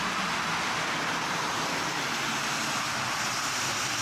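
Steady road traffic noise from a line of cars driving past on a dual carriageway: an even rush of tyres and engines with no single car standing out.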